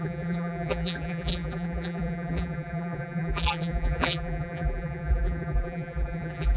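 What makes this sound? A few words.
boat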